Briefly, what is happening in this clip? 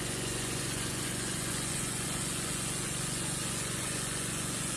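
Walk-behind motor hoe (rotary tiller) with its small engine running steadily under load as its tines work the soil.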